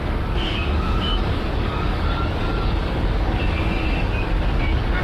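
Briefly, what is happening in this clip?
Steady distant rumble of engines and traffic, with short, faint horn toots at several points.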